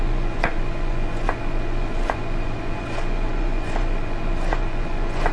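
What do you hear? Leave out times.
Chef's knife dicing a red onion on a cutting board.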